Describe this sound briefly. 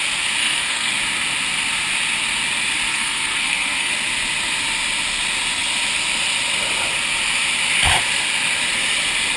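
Steady rush of a river and waterfall.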